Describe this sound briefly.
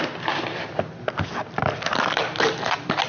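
Clear plastic shrink wrap crinkling and tearing as it is pulled off trading-card boxes, in irregular crackles throughout.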